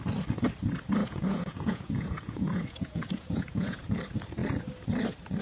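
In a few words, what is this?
dog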